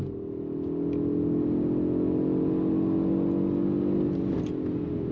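Audi RS3's 2.5 TFSI turbocharged five-cylinder engine heard from inside the cabin, accelerating steadily. Near the end the engine note breaks briefly and comes back a little lower in pitch.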